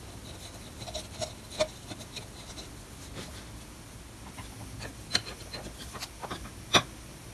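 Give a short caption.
Sparse small metal clicks and taps as a Stanley No. 5 bench plane is reassembled by hand: a screwdriver working the frog screws and steel parts knocking against the cast-iron body.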